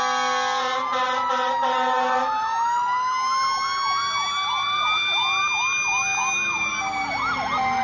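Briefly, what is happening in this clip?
Several fire engine sirens sounding at once, overlapping slow rising and falling wails with fast yelping sweeps.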